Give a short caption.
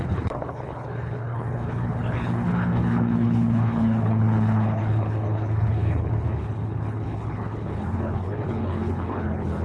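Trophy-truck race engines.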